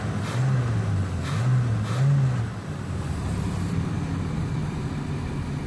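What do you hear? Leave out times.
Chevrolet 454 big-block V8 running at a slightly fast idle, its plug wires now in the correct firing order so it runs smoother on all eight cylinders.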